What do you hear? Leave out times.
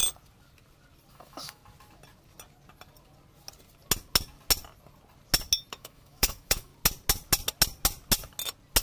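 Hammer blows on a steel pipe used as a drift, driving a ball bearing down onto a helical gear shaft set on a steel plate.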